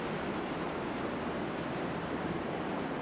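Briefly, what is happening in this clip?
Steady rushing noise of sea water churning between two ships running close alongside, with wind buffeting the microphone.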